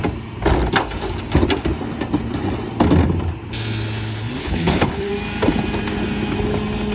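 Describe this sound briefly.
Kenworth garbage truck with a Leach 2RIII rear-loader body, its diesel engine running while plastic carts and bags bang against the hopper in repeated sharp knocks.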